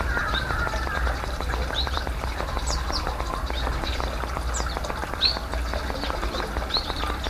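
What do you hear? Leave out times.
Water from a bamboo fountain trickling and splashing steadily into a clay bowl and basin.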